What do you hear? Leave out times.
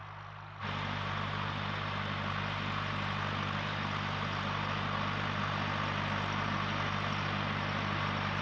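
Fendt Vario 415 tractor's four-cylinder diesel engine running steadily under load while pulling a mounted reversible plough through the soil.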